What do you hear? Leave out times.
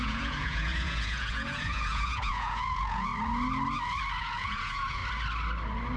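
Car tyres squealing without a break as a car spins donuts, with its engine revving up again and again underneath the squeal.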